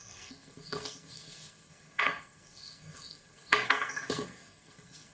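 A spoon stirring wheat flour and water in a plastic mixing bowl: soft scraping with a few sharp knocks of the spoon against the bowl, the loudest a little under three and a half seconds in.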